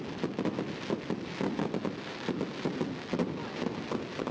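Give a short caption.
Fireworks display.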